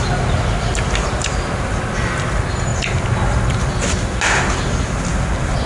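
Low steady room hum with a few light clicks of chopsticks and a metal spoon against a porcelain noodle bowl, and one louder knock about two-thirds of the way through.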